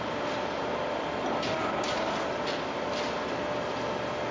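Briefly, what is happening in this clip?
Nisshinbo HIQ-1250 22-ton CNC turret punch running a job: a steady machine hum with a few steady tones, broken by sharp metal strikes as the ram punches the steel sheet.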